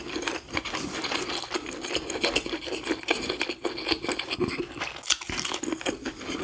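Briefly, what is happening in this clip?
Chewing of grilled fish, with frequent small crunches and mouth clicks.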